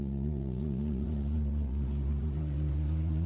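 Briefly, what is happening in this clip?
Motorboat engine running steadily with a low, even drone.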